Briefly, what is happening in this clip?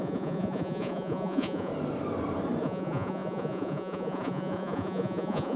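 Stanley knife blade shaving and cutting a small model kit part by hand: quiet scraping strokes with a handful of sharp, irregular clicks as the blade bites and snaps through.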